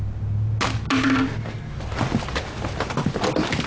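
Two sharp knocks about a second in, the second the loudest, then a run of light, irregular taps and clicks.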